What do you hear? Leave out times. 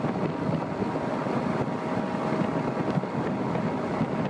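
Outboard motor on a speeding motorboat running steadily, with a faint steady whine over a rush of wind on the microphone and churning wake water.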